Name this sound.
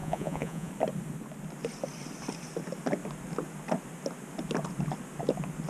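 water lapping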